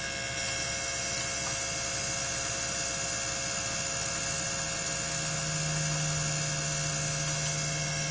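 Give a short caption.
Small electric liquid-circulation pump running steadily, a mechanical hum layered with several constant whining tones.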